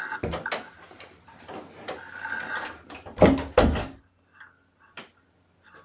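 A run of knocks, clatters and rustling, loudest with two heavy thumps about three and a half seconds in, then only a few faint clicks.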